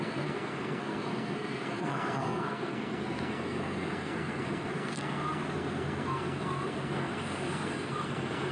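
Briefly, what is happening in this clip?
Diesel truck engine running steadily.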